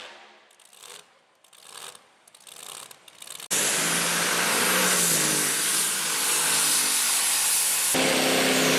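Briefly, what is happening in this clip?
Supercharged pulling engines of modified tractors and trucks running at full throttle in a string of short clips, each cut off abruptly with brief quieter gaps between.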